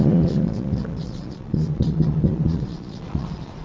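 Marker pen writing on a whiteboard: a quick run of short, faint strokes about halfway through, with a couple more near the end.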